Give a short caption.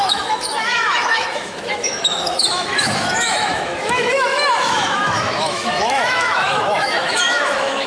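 Live basketball game sound in a gymnasium: a basketball dribbling on the hardwood court amid the calls and chatter of players and spectators, echoing in the large hall.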